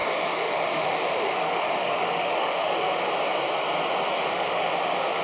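FM receiver static from a Kenwood handheld radio tuned to the International Space Station's 2-metre downlink: a steady rush of hiss with a faint steady tone underneath, heard when the station's transmitter has stopped sending and the receiver picks up only noise.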